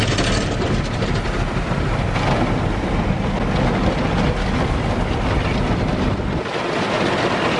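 Automatic car wash heard from inside the car's cabin: water spray and brushes washing over the windows and body make a loud, steady rush with a deep rumble. The rumble drops away about six and a half seconds in.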